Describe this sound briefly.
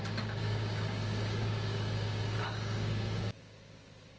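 Hyundai mini excavator's diesel engine running loud and steady with a deep hum.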